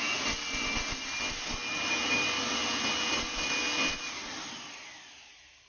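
Handheld 600 W electric mini blower running in vacuum mode, its motor giving a steady high whine over a rush of air, somewhat noisy. A few ticks in the first two seconds are rice grains being sucked up the nozzle. About four seconds in it is switched off and the whine winds down and fades away.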